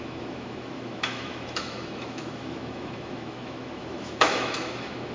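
Metal hardware and hand tools on the Jeep's fender mounting: two light clicks, then about four seconds in a louder metallic clank that rings briefly, over a steady shop hum.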